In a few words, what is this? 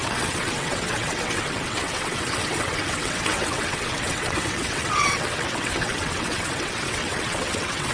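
background hiss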